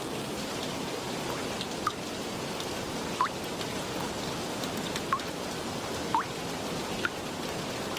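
Steady rain hiss with single water drops plinking every second or so, each a short note falling in pitch.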